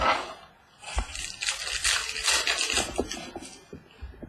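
Handling noise from opening a pack of trading cards: the wrapper rustles and crinkles in short irregular bursts, with light taps as the cards are handled on the table.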